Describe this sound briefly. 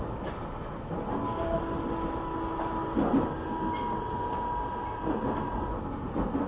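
JR East E501-series electric commuter train running, heard from inside a motor car at the car end.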